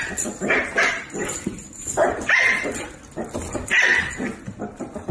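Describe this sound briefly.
Puppy yapping at a husky over its food bowl.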